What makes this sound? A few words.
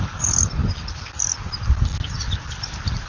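songbird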